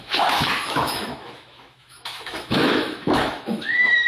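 A large dog barking excitedly in several short bursts, with a high steady squeal lasting about a second near the end.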